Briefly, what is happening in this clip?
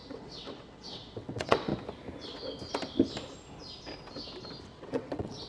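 Plastic clicks and knocks from hands unplugging wiring connectors inside a Range Rover Evoque front door.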